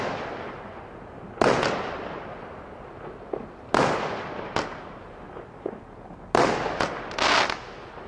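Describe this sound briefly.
Fine and Dandy 18-shot firework barrage firing its shots in turn.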